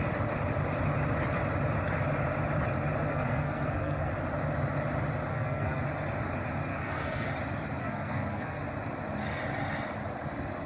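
Diesel engine of a Class 43 HST power car running as it moves slowly away, its low drone gradually fading. Two short hisses come about 7 and 9 seconds in.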